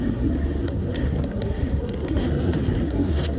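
A bird calling over a steady low outdoor rumble, with a few faint clicks.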